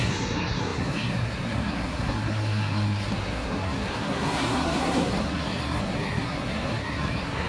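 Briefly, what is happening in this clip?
Steady low rumble of road vehicles and engines.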